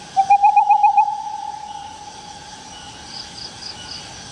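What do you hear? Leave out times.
Owl calls: three harsh hissing screeches.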